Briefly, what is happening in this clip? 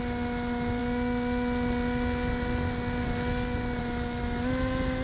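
Motor and propeller of a radio-control FPV plane running steadily in flight, picked up by the onboard camera with a rushing wind hiss.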